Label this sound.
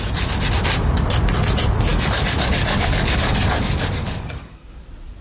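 scraping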